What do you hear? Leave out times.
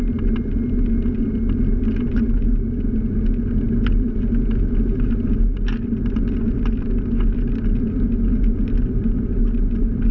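Scooter riding along a paved street: a steady low rumble of ride and wind noise, with frequent light rattling clicks.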